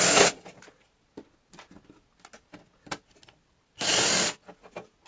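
Cordless drill-driver run in two short bursts about four seconds apart, backing screws out of an inverter welder's case, with faint clicks and handling knocks in between.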